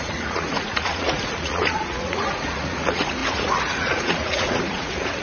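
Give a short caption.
Water splashing and sloshing as a child swims and kicks.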